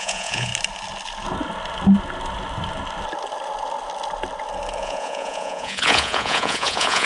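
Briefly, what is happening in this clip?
Muffled underwater sound from a camera held below the surface.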